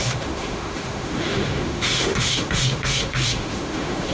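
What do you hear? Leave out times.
Small double-edged carving knife blade rubbed back and forth on wet sandpaper, giving short scraping strokes in three quick runs with brief pauses between.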